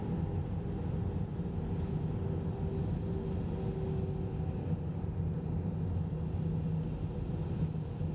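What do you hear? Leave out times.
Steady cabin noise inside an Airbus A319 airliner in flight, heard from a window seat over the wing: an even rush of airflow and jet-engine drone, heaviest in the low end, with a faint steady tone that fades in and out.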